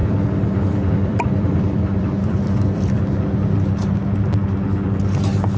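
A steady low hum with one sharp, very short click about a second in, and a few faint ticks later on.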